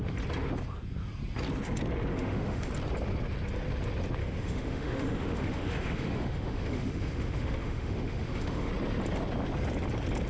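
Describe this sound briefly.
Mountain bike descending a dirt flow trail at speed: wind buffeting the GoPro microphone over the rumble of tyres on dirt, with scattered clicks and rattles from the bike.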